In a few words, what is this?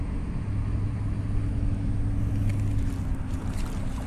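fishing reel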